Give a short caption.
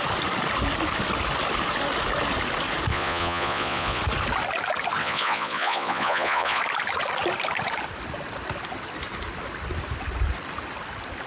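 A shallow mountain stream running over rocks.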